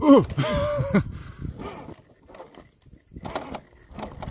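A loud, drawn-out vocal cry lasting about a second, its pitch bending, followed by a low rumble and scattered faint knocks.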